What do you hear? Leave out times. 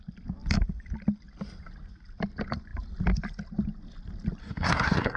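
Water splashing and sloshing over a snorkeller's camera as it moves between underwater and the surface.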